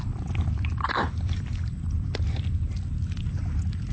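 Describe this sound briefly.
Wind rumbling on the microphone.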